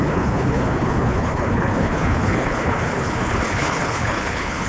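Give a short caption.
Surf washing up the beach, with wind on the microphone: a steady rushing that slowly swells and eases.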